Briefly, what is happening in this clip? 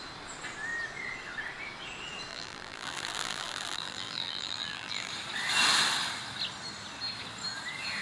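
Birds chirping in short, scattered calls over a steady outdoor background hiss.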